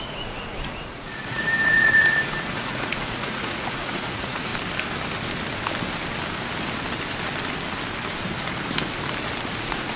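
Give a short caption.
Steady rain falling, an even hiss dotted with small drop ticks.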